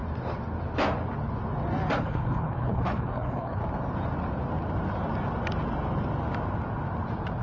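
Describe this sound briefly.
Skateboard popping, flipping and landing on concrete during flatland tricks: scattered sharp knocks and clacks of the deck, tail and wheels on the ground, over the steady noise of road traffic.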